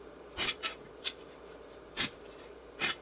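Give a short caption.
Ball-peen hammer striking steel on an anvil: about ten sharp metallic blows in quick groups of two or three, the last one faint.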